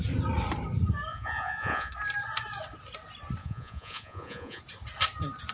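A rooster crowing about a second in, among small clicks and knocks from a PVC marble toy gun being handled, with one sharp click about five seconds in.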